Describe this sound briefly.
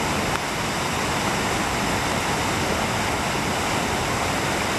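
Floodwater rushing: a swollen, muddy creek running fast over rocks and around tree trunks, a loud, steady rushing of water.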